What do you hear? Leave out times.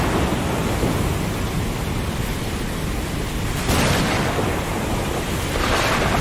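Thunderstorm ambience.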